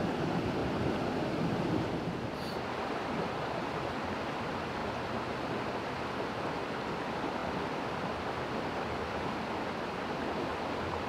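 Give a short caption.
Shallow rocky stream running over boulders and riffles: a steady rush of flowing water.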